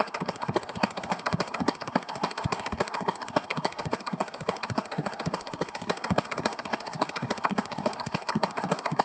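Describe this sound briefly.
Old Yanmar single-cylinder stationary diesel engine with spoked flywheels, running steadily at idle with an even, rapid knocking beat of its firing strokes. It has just had an oil change, and its owner reckons it runs so-so.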